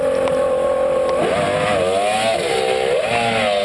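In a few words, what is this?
boat engine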